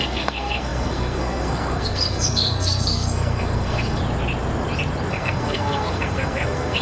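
Small wild birds singing and calling: runs of short repeated chirps, with a phrase of quick high sweeping notes about two and a half seconds in and again near the end, over a steady low rumble.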